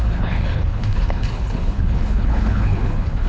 Kapetan Foufa, Ptolemaida, Greece - Parking spot
Αποκεντρωμένη Διοίκηση Ηπείρου - Δυτικής Μακεδονίας, Ελλάς, March 2022